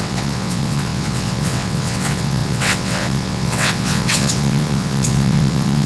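Scissors cutting watercolor paper: a few faint, separate snips, the clearest about two and a half and three and a half seconds in, over a low steady hum.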